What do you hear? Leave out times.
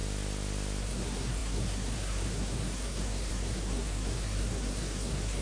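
Steady electrical hum and hiss with no sound from the room: the camcorder's microphone was unplugged while recording. The hum is low and buzzy, with many overtones, and it does not change.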